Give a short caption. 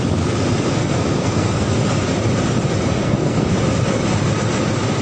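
A passenger train hauled by a CC206 diesel-electric locomotive running through the station at speed: a loud, steady rush of the locomotive and coaches' wheels on the rails as the train goes by.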